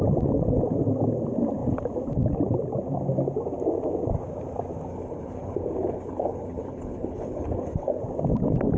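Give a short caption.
Scuba breathing heard underwater.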